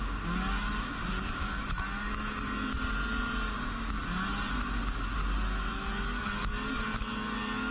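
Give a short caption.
Snowmobile engine heard from on board, revving up and falling back again and again as the throttle is worked, loud throughout.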